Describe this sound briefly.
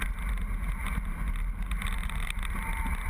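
Mountain bike rolling fast down a gravel track: steady wind rumble on the microphone mixed with the tyres on loose stones and the bike rattling, at an even level throughout.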